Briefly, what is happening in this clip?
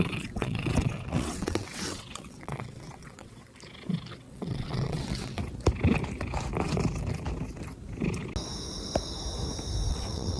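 Domestic cat purring close to the microphone, a low rhythmic rumble with soft rustles and clicks of fur being handled.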